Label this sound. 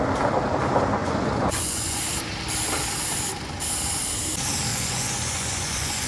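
paint sprayer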